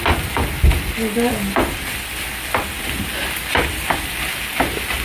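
Fried rice sizzling steadily in a large pan while a wooden spatula stirs it, with about ten sharp, irregular clacks of the spatula against the pan.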